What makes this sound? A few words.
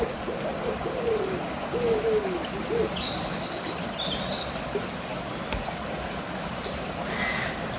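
pigeon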